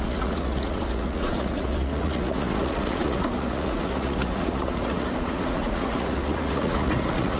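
Jeep Wrangler driving through a creek: steady low engine rumble mixed with rushing, splashing water, with a few faint knocks.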